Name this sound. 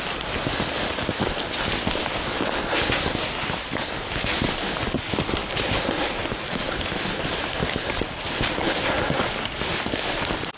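footsteps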